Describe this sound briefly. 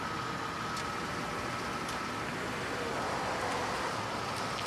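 BMW E46 320i's straight-six petrol engine running as the car drives slowly past at close range, with tyre noise.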